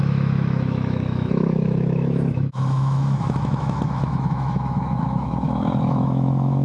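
Motorcycle engine running at a steady pace while riding, with wind and road noise over it. The sound drops out briefly twice.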